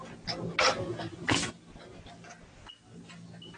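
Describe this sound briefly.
Footsteps of hard-soled shoes on a hard floor.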